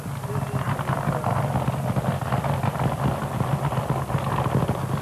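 Nitro-burning supercharged V8 of a Chevrolet Monza funny car idling at low revs after its burnout, a steady rapid, uneven rumble.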